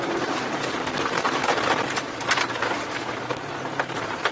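Rally car's engine running hard at steady speed on a gravel road, heard from inside the cabin, with loose stones and gravel clicking and rattling against the underside of the car. The engine note eases off near the end.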